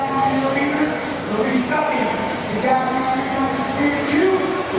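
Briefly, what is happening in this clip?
Several 1/10-scale electric RC touring cars racing on a carpet track: their motors whine in overlapping tones that rise and fall in pitch as the cars speed up and slow through the corners.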